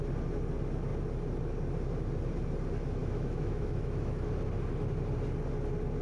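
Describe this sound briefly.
Volvo B7RLE bus's six-cylinder diesel heard from inside the saloon.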